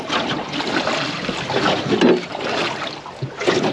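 Water lapping and slapping against the hull of a small aluminium boat, with wind on the microphone and an uneven louder knock about two seconds in.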